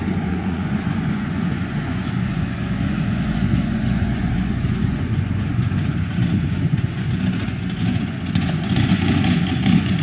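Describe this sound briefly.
Street traffic noise: a steady rumble of passing cars.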